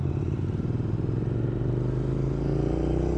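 Motorcycle engine with a loud exhaust running at low revs, its pitch climbing steadily from about two and a half seconds in as the revs rise.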